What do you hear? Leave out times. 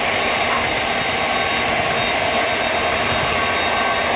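Sound-equipped HO scale model diesel locomotives (MTH SD70M-2s with Proto-Sound 3.0) running under DCC control, giving a steady, loud drone of diesel engine sound from their onboard speakers together with the running noise of the train on the track.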